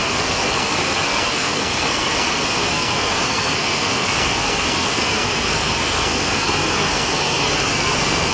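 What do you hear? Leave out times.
Heavy rain pouring onto a street, a steady hiss, with motorbikes and cars passing through standing water and low engine hums rising and fading now and then.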